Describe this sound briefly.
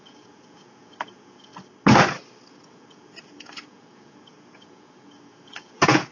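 Small objects, a battery among them, dropped one at a time into an empty hollow plastic bin, each landing with a sharp knock or clatter.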